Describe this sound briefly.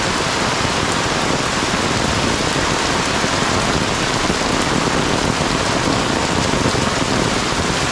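Heavy rain pouring steadily onto trees, leaves and a village lane: an even, unbroken hiss of rainfall.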